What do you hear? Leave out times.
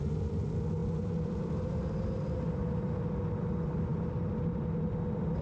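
Long-range FPV quadcopter's brushless motors and propellers whining at a near-steady pitch over a steady rushing noise, the drone cruising at a constant throttle.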